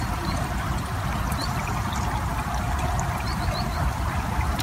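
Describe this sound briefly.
Wind rumbling on the microphone, with a faint steady whine from the RC crawler's electric motor and drivetrain. Small bird chirps come and go over it.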